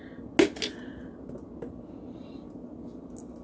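A sharp plastic snap about half a second in, with a couple of softer clicks around it: the flip-top lid of a plastic cheese shaker container being opened.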